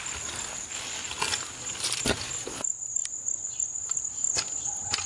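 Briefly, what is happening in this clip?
Weeding by hand in dry garden soil: a small hoe chopping and scraping the earth in irregular short strikes, with weeds being pulled, over a steady high-pitched insect trill.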